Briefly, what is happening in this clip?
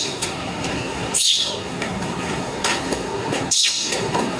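Baby macaque giving about four short, high-pitched screams in distress as it is held wet at bath time.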